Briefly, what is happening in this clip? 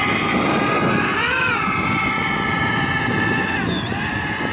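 Parrot Bebop 2 Power quadcopter's four electric motors and propellers whining in flight.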